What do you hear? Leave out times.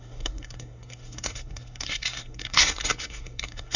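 A Fleer Ultra basketball card pack's foil wrapper is torn open and crinkled by hand.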